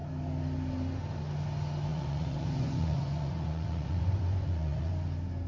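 Caterpillar 345GC hydraulic excavator's diesel engine running steadily under load as the machine slews its upper body and swings the boom, a continuous low hum with a faint whine that rises and falls.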